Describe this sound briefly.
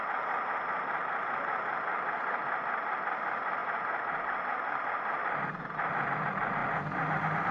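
Sound simulator in an RC model Tatra 130 truck playing a simulated air-cooled diesel V8 with howling cooling fans, heard from the model's own speaker.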